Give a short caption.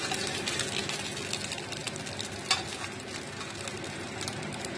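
Cooking sizzling in a stainless steel wok on a gas stove, over a steady low hum, with scattered light clinks of a utensil.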